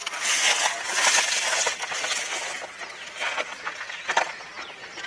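Many small birds chirping densely, a high-pitched tangle of chirps and clicks. It cuts in suddenly and eases off after a couple of seconds.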